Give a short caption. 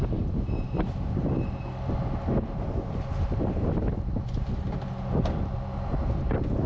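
Wind buffeting the microphone, with repeated knocks and scrapes as plastic gas cans are lifted out of a pickup truck bed.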